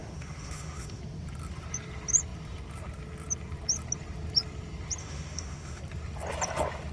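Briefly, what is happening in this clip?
A hooked largemouth bass fought to a canoe.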